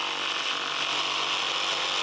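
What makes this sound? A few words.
jigsaw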